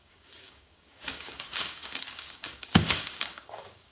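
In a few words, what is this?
paper wrapping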